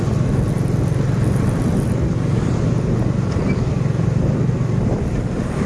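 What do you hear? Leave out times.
Motorcycle engine running steadily while riding, with road noise and a few short knocks.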